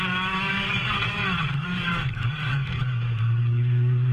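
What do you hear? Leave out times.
Racing kart's engine, heard from an onboard camera, at full throttle along a street circuit; its pitch climbs, drops back and climbs again a few times as the kart accelerates and slows for the bends.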